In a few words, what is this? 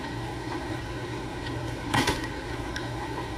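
plastic bottle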